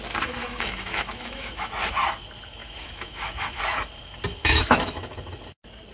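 A knife sawing through crisp, batter-fried bread pakoras on a wooden cutting board: a run of uneven scraping, crunching strokes, then one short, louder noise about four and a half seconds in.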